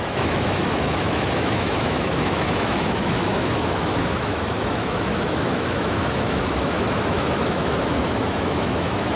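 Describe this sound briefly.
Rain-swollen mountain river rushing through boulder rapids.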